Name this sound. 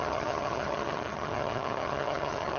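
tractor engine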